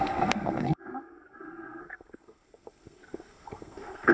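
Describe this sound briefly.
Water swirling and gurgling, heard underwater, over a steady low drone.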